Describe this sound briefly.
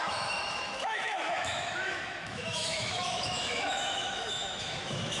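Basketball being dribbled on a hardwood court, with repeated bounces and short high squeaks of sneakers as players move. Players' and onlookers' voices carry through the reverberant gym.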